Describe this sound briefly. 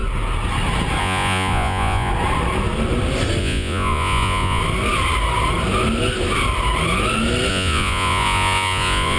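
BMW E36 M3's straight-six engine and rear tyres during a drift, heard from inside the cabin: the tyres squeal in a wavering, rising-and-falling screech through repeated slides while the engine revs climb several times.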